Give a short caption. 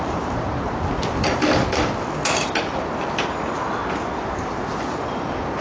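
Clanks and knocks of a wrought-iron garden gate swinging as a child's tricycle is pushed against it.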